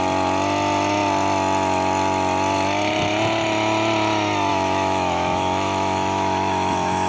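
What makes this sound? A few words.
earth auger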